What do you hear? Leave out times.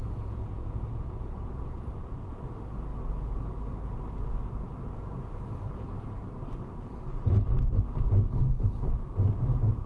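Car idling, heard from inside the cabin.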